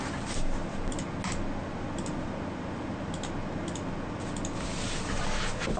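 A few faint, sharp clicks and taps, spaced irregularly, then a busier patch of tapping and rustling near the end.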